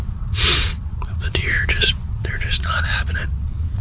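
A man whispering to the camera in short phrases, with a breathy rush of air about half a second in.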